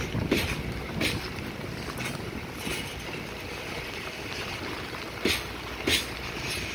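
Freight train's container flatcars rolling past with a steady rumble, the wheels clacking over rail joints in pairs, twice: about half a second in and again near the end.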